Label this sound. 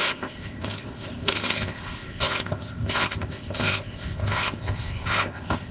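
ratchet wrench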